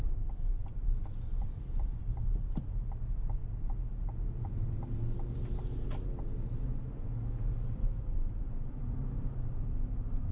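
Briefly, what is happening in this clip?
Cabin noise of a 2021 Cadillac Escalade ESV on the move: a steady low rumble of road and engine noise, with a few brief faint hisses.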